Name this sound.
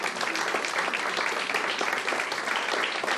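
audience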